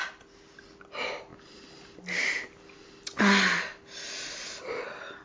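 A person's short, sharp breaths, gasps and sniffs, about six puffs spaced roughly a second apart, the loudest a little past the middle, after eating a lot of spicy pickled ginger that leaves the mouth burning and numb.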